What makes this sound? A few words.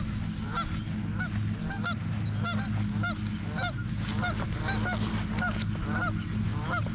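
goose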